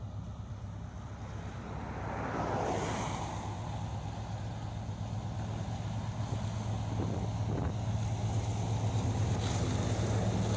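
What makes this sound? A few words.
freight train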